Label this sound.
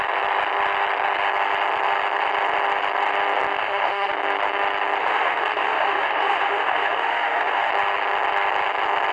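radio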